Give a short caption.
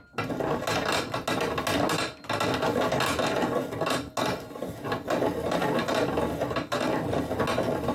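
Homemade reamer turning slowly in an oiled rifle barrel bore, cutting with a chattering metal-on-metal scraping.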